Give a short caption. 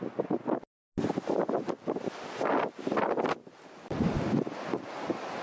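Wind buffeting the microphone in uneven gusts, rising and falling all the while.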